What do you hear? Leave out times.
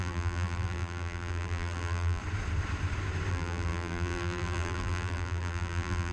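Motorcycle engine on the move, with wind rushing over the bike-mounted camera microphone.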